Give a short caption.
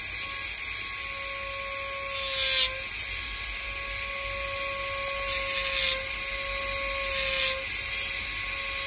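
Jeweller's rotary handpiece spinning a small diamond cutting wheel, whining at a steady pitch as it cuts decorative facets into a ring made from a fork, with a hiss of the wheel on the metal.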